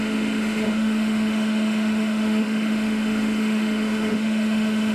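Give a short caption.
Makera Z1 desktop CNC mill's spindle turning at about 13,000 rpm while a 6 mm single-flute end mill cuts a pocket in aluminium.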